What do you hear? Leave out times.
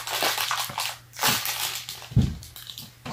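Crinkly black foil blind bag from a Funko Mystery Mini being scrunched and torn open by hand, in on-and-off bursts.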